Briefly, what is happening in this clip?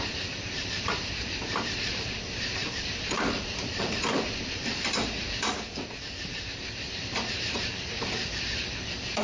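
Homemade electric lawn tractor pushing loose dirt with a front blade, giving sharp clicks and clanks at uneven intervals over a low steady background. A dozen or so knocks are louder than the rest.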